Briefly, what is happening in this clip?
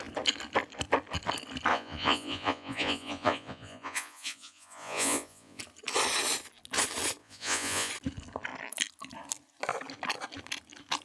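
Close-miked eating: noodles chewed and slurped.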